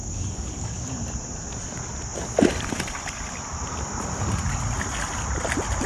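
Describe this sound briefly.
A steady, high-pitched drone of summer insects, over low rustling of handling.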